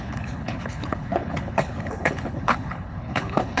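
Small skateboard rolling slowly on concrete, a faint wheel rumble broken by irregular sharp clicks and clacks.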